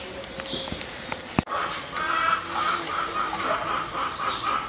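Chickens clucking in a run of short, repeated calls. A sharp click comes about one and a half seconds in.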